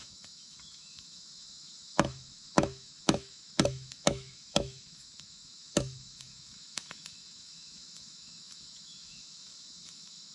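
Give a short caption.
Machete chopping through bamboo on a log: sharp chops, often in quick runs of two to five strokes. Under the chops runs a steady high buzz of forest insects. A short rustling noise comes before the chopping starts.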